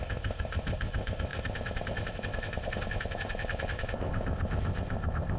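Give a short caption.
Small fishing boat's engine running steadily, a continuous, even pulsing drone.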